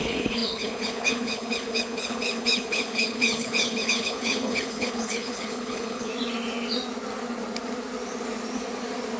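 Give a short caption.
A swarm of stingless bees buzzing as they fly about and crowd a sugar-syrup feeder: a steady hum.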